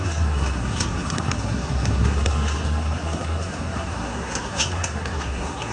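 Large wooden running wheel turning on its pipe axle as a raccoon runs inside it: a low rumble that eases off about three and a half seconds in, with scattered clicks and knocks, one louder knock near the end.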